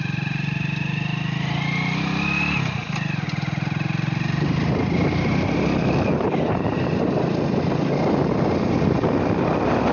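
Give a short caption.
Hero Splendor motorcycle's single-cylinder four-stroke engine running as the bike rides off and picks up speed.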